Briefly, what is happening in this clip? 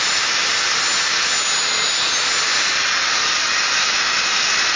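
Electric angle grinder running steadily with its disc grinding along the steel blade of a kukri: a continuous hissing rasp under a high motor whine that wavers a little in pitch.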